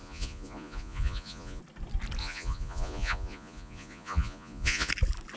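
Wind buffeting the microphone in irregular low rumbles, with a cluster of sharp clicks and rattles about four and a half seconds in.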